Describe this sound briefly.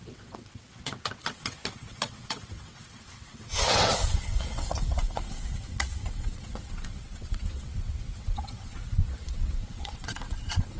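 Cooking at an open wood fire: clusters of sharp clicks and taps.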